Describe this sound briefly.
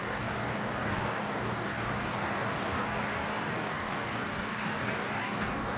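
Steady outdoor hiss with a low, even hum underneath.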